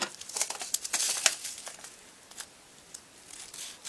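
A seed packet crinkling as it is handled and cut open with scissors: a cluster of sharp snips and rustles in the first second and a half, quieter in the middle, then a few more near the end.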